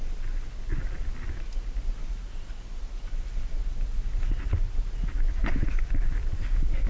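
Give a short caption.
Handling noise from a body-worn camera as its wearer moves and clambers: a steady low rumble of the camera jostling and rubbing.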